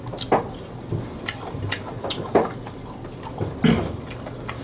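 A person chewing food, with small mouth clicks and smacks scattered through, about seven of them.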